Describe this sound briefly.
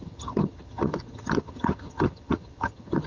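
Close-miked biting and chewing of a chunk of chalk.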